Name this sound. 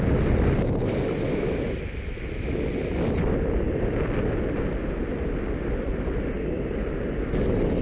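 wind noise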